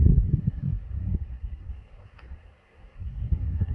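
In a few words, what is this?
footsteps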